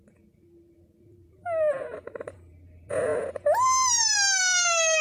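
A cat meowing: a short call about one and a half seconds in, then a long drawn-out meow that rises quickly and slides slowly down in pitch for nearly two seconds.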